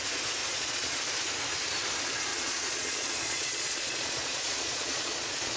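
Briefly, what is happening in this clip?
Freight locomotive's air horn sounding two long blasts.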